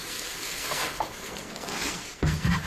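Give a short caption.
Rustling and crinkling of clothes, plastic and debris being stepped through and brushed against in a cluttered room.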